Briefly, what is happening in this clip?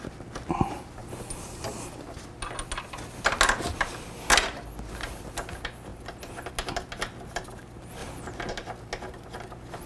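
Irregular metallic clicks, clinks and scrapes of a Brembo motorcycle brake caliper being handled and fitted back over the front brake disc onto the fork mount, with its mounting bolts being started by hand.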